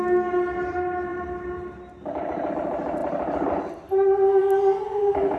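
A sustained horn-like note that dies away and sounds again about halfway through. It alternates with two stretches of rough, hissing noise.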